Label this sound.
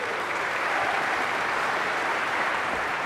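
applause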